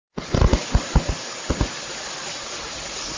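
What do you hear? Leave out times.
Steady rush of a small waterfall pouring into a rock pool.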